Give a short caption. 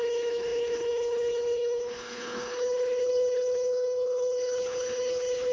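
Router in a router table running at speed, a steady high whine, as a wenge plane body is fed along the fence.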